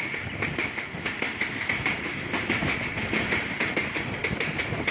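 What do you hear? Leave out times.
Passenger train running along the track, heard from aboard: a steady rumble with the wheels clattering over the rail joints.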